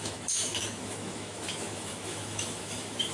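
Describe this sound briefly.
Steel spoon beating eggs in a small steel bowl: quick, irregular clinks and scrapes of the spoon against the bowl's metal side.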